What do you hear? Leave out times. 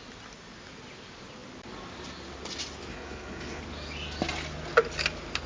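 Hand-cutting small round wild mushrooms against an iron bonti blade.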